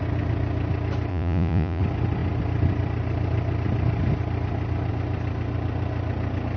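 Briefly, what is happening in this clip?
Boom truck engine idling steadily, running the hydraulic aerial lift.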